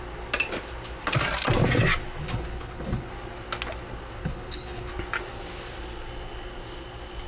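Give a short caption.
Plastic humidifier being worked loose from packed freezer frost and lifted out.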